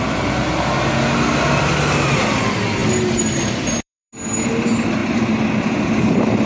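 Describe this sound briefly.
Mack LEU garbage truck's diesel engine running at a raised idle while the hydraulic arm of its McNeilus Pacific Curotto Can lifts and tips a cart into the can.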